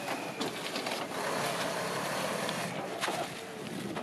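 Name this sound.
truck engine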